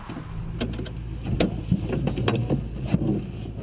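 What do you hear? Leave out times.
Electric cars driving on a race track.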